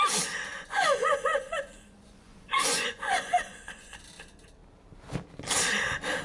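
Breathy human vocal sounds, gasps and short cries with wavering pitch, in three bursts of about a second each.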